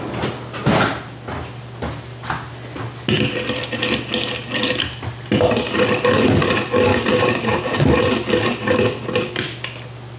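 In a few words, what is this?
rolling pin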